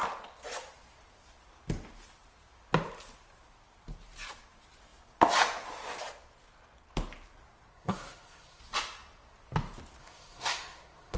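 Drywall knife spreading joint compound on a wall: about a dozen short strokes, roughly one a second, each starting sharply and trailing off. It is the first coat over a taped joint, being spread out about a foot to each side.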